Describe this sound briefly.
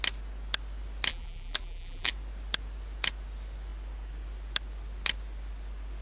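Computer mouse clicking.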